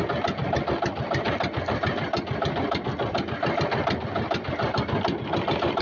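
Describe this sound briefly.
Small boat engine running steadily at a constant speed, its rapid firing pulses even throughout.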